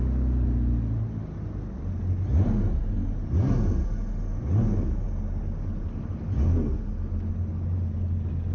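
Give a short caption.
Yamaha FZR personal watercraft with a swapped-in GP1800 four-stroke engine running at steady cruising revs.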